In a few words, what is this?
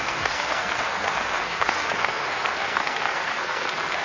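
applause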